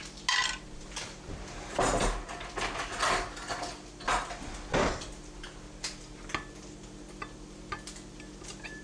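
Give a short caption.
A metal spoon stirring coffee in a small glass cup, ticking lightly against the glass.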